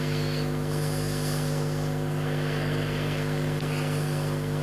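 Steady electrical mains hum, several even tones held without change, with a faint click about four seconds in.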